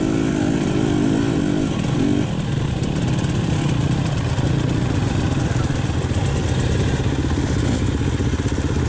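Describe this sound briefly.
Off-road dirt bike engines running and revving under load on a rocky trail climb, their pitch rising and falling with the throttle.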